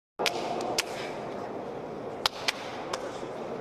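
Steady hum of a large indoor athletics hall, broken by a handful of short sharp clicks and knocks, likely from sprinters settling into their starting blocks.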